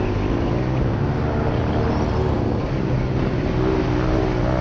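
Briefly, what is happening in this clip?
Single-cylinder ATV engine running under way on a sandy trail, its pitch rising and falling again and again as the throttle opens and closes.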